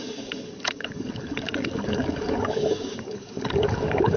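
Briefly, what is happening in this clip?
Muffled underwater sound from a submerged camera.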